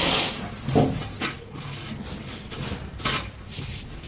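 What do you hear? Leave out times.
Steel trowel scraping and spreading wet cement mortar in several strokes.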